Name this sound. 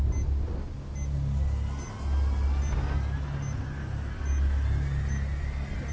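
patient monitor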